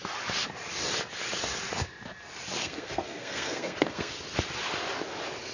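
EXPED MegaMat Auto self-inflating foam mattress being rolled up with its deflate valve open: air hisses out in repeated swells with each push, along with the fabric rubbing and rustling and a few light clicks.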